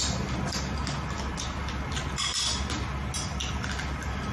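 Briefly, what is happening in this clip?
Metal spoon clinking and scraping on a ceramic plate while eating, in scattered sharp clicks.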